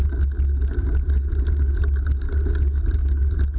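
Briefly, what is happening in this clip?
Wind buffeting the microphone of a bike-mounted camera, over the rumble of mountain bike tyres rolling on a dirt track. It runs as a steady loud noise, with a few sharp rattling clicks as the bike goes over bumps.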